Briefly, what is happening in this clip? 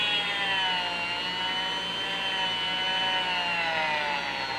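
Small handheld rotary tool with a cut-off disc cutting into a plastic action-figure neck connector: a high motor whine that sags in pitch as the disc bites and climbs back as it eases off, over and over.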